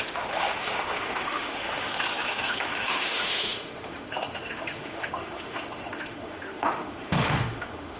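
Kitchen faucet running for about four seconds, filling a glass with water, the rush getting louder just before it is shut off. Two sharp knocks follow a few seconds later.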